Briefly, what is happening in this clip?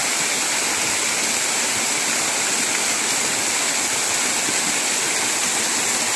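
Waterfall: the steady, full rush of falling water, holding an even level throughout.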